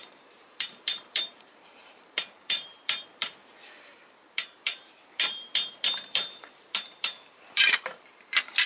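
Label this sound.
hammer on steel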